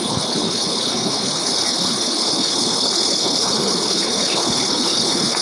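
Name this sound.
insects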